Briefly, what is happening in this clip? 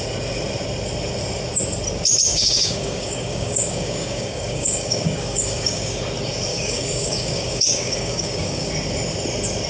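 Woodland birdsong from a bird video playing on a laptop: a steady background of faint high twittering.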